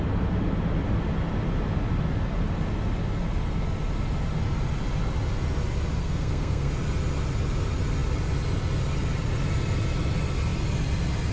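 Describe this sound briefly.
Helicopter running steadily: a deep, even rotor and engine rumble with a few faint high steady turbine tones over it.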